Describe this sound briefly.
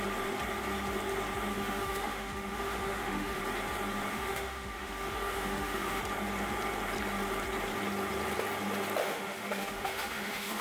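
Twin-shaft shredder running with a steady motor hum and whine, its cutters turning and crushing whole eggs in the shell, with a few sharp cracks of shell.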